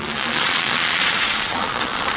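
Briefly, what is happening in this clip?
Wind rushing across the microphone outdoors.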